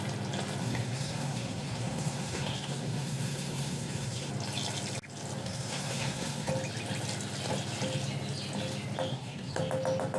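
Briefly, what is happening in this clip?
Whole pomfret frying in hot oil in an aluminium kadai, sizzling loudly the moment it goes in.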